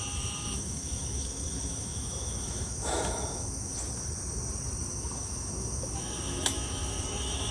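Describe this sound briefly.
A steady high-pitched chorus of crickets.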